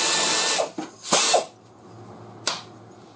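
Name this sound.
air ratchet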